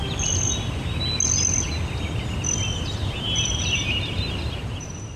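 Birds calling over a low steady background noise: short high whistles repeated about once a second with scattered chirps between, fading out near the end.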